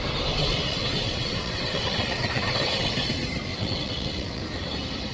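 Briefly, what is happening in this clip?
A long freight train's container flatcars and tank wagons rolling past close by: a steady low rumble of wheels on the rails under a high rushing hiss from the wheels.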